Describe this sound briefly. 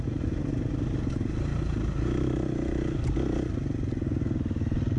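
Husqvarna FX 350 dirt bike's four-stroke single-cylinder engine running under way, steady and loud.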